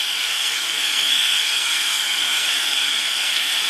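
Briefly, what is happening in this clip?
Orenda OTF-3 industrial gas turbine running, a loud steady high compressor whine over a rushing hiss, its pitch creeping slowly upward.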